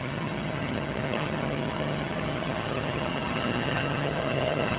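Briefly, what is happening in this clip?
Fukui Railway articulated tram running on street track.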